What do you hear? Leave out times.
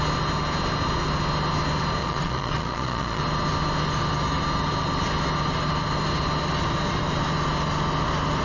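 Ship's engine-room machinery running steadily: a loud, even drone with a low hum and a higher whine held at constant pitch.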